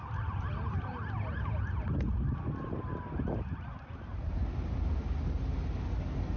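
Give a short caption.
Emergency vehicle sirens wailing, rising and falling in pitch, over a low, gusty rumble of wind on the microphone.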